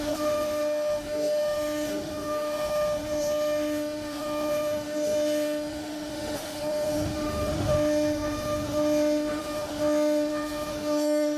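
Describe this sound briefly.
CNC router spindle running at a steady, unchanging high-pitched whine while the bit carves wood, with a rougher cutting noise that rises and falls as the tool moves through the cut.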